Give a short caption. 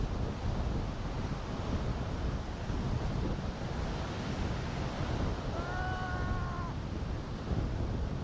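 Rushing airflow over a wingsuit pilot's helmet-mounted camera in flight: a loud, steady roar of wind on the microphone.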